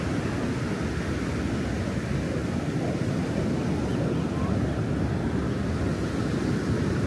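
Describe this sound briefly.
Pacific Ocean surf washing onto the beach, a steady rushing noise.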